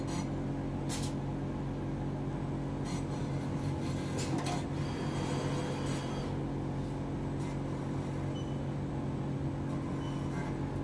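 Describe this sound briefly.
Steady machine hum of an automated circuit-board handling cell with KUKA robot arms at work, with a few short sharp clicks spread through it, the loudest late on.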